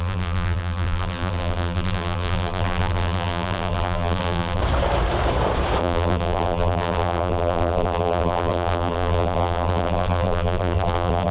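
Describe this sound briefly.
Pickup truck driving slowly over a snowy track while towing a trailer loaded with firewood: a continuous low rumble of engine, tyres and wind, with scattered knocks and rattles from the trailer and truck bed.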